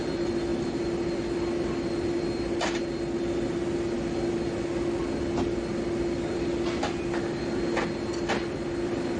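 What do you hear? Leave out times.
Heavy CNC lathe, a Hankook PROTEC-9NC, running while turning a steel shaft: a steady machine hum with scattered sharp ticks.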